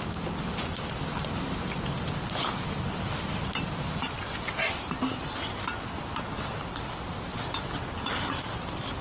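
Dry twigs snapping and crackling in short, sharp clicks, roughly one a second, a few louder than the rest.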